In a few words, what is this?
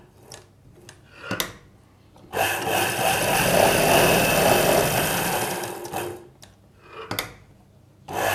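sewing machine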